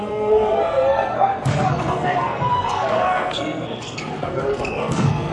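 Volleyball rally in an indoor arena: the ball is struck hard on the serve about two seconds in and hit hard again near the end, with players' shouts and voices echoing around the hall.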